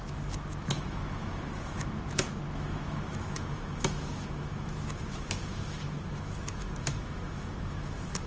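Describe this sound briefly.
Sleeved trading cards being handled and flipped through one by one.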